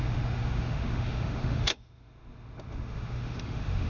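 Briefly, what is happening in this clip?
Steady low mechanical hum under a wind-like noise.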